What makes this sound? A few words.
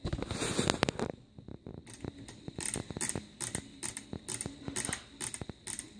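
camera dial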